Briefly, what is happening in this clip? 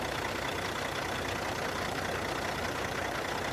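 Kenworth dump truck's diesel engine idling steadily.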